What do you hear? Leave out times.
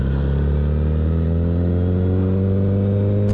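Sportbike engine pulling hard, its pitch climbing as it accelerates.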